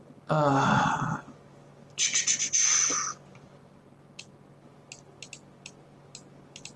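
A man sighs aloud, a falling voiced sound about half a second in, followed by a short breathy exhale. Then a few faint computer mouse clicks as he scrolls.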